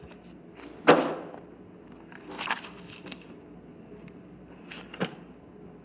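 Hardback books being handled on a stacked pile: a sharp knock about a second in, then a few lighter knocks and scuffs.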